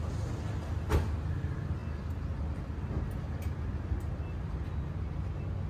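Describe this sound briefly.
A car engine idling with a steady low-pitched hum.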